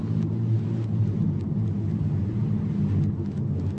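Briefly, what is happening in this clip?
A loud, steady low rumble with a humming, engine-like pitch.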